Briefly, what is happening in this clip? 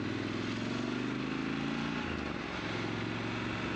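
Triumph Scrambler 1200 XC's 1200 cc parallel-twin engine heard from the rider's seat in city riding.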